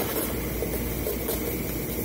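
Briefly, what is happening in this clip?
Kitchen knife cutting around the stem of a raw green bell pepper: faint, irregular crisp cracks and snaps as the blade is worked through the firm flesh.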